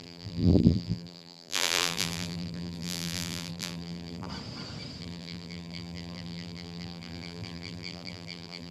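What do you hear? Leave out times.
Insects chirring outdoors.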